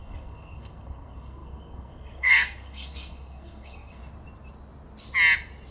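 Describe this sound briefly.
Harsh, caw-like bird calls.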